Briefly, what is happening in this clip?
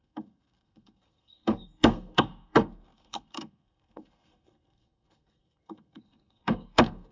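A wooden stick batoning a bushcraft knife into a timber beam to cut notches: bursts of several quick, sharp wooden knocks, with short pauses between the bursts.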